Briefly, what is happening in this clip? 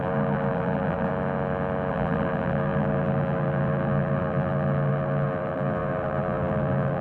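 Rotax 503 two-stroke twin engine and propeller of an Excalibur light aircraft running at steady power in flight, a constant drone with no change in pitch.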